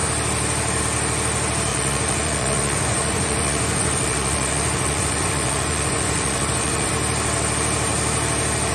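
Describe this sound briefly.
Mobile scrap car baler's hydraulic power unit running steadily with a constant hum as its grab crane loads a car shell.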